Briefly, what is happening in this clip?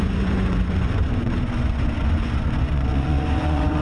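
Car engine at full effort on a track lap, heard from a camera on the outside of the car: revs climbing and falling repeatedly through the corners and straights, with steady road and wind rumble underneath.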